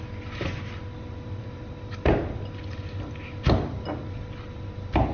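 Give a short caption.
Kitchen handling sounds over a steady low hum: rustling paper towel.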